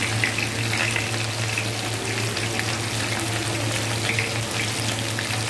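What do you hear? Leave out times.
Pieces of parshe (mullet) fish shallow-frying in hot oil in a steel wok: a steady sizzle with scattered crackling pops over a low steady hum.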